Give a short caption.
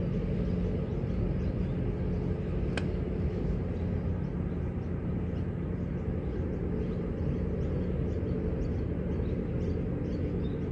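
Steady low outdoor rumble in an open park, with faint, short high chirps above it.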